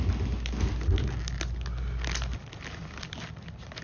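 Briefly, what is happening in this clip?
Crinkly potato-chip bag being rustled and handled in a crackle of small clicks.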